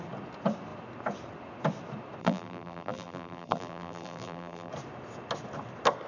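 Wood screw being driven by hand with a Phillips screwdriver through a metal piano hinge into wood: a short click with each twist, a little under two a second.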